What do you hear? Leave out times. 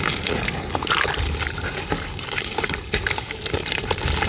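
Dry yellow dirt chunks crumbled and snapped apart by hand over a bucket of water: irregular crackling and crunching, with crumbs and powder dropping into the water.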